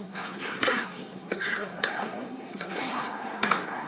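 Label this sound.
ladle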